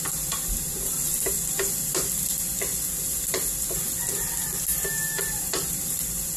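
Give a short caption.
Onion and garlic sizzling in oil in a steel wok, with a spatula stirring them and knocking against the wok in many irregular clicks.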